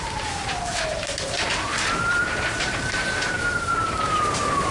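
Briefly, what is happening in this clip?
Emergency-vehicle siren wailing faintly.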